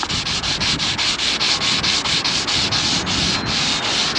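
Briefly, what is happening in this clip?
Sandpaper rubbed by hand over the fiberglass gel coat of a boat hull, smoothing a fresh gel coat repair. It runs as rapid back-and-forth strokes of hiss.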